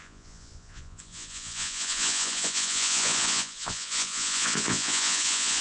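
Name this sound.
rustling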